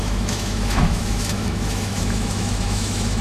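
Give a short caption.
Steady low hum of shop machinery at a sandwich prep counter.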